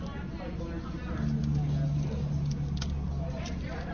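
Car engine idling, heard from inside the cabin as a steady low rumble, with faint voices outside the open window. A steady hum comes in for about two seconds in the middle, along with a few light clicks.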